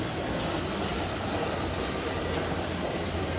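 THK wheeled transport robot driving across a tiled floor: a steady low rumble from its wheels and drive motors, over the room's background noise.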